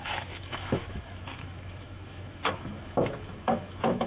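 Several sharp knocks and clicks from parts being fitted by hand at a front wheel hub during a CV axle replacement, one about a second in and a quick run of four in the second half.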